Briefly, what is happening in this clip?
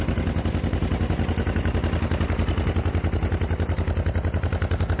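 Tractor engine running steadily, a fast even low pulsing throughout.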